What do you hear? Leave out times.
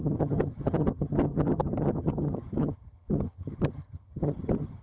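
Wind buffeting the camera's microphone.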